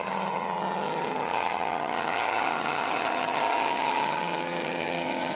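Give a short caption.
Engine and propeller of a giant 45% scale Decathlon RC airplane in flight.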